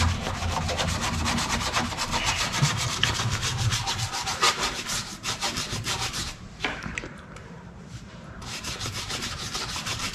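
Stiff hand brush scrubbing grime off the bare inner steel of a car door in quick back-and-forth strokes, with a short lull about six and a half seconds in.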